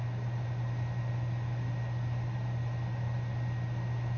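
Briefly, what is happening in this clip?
Steady low electric hum of a running kitchen appliance.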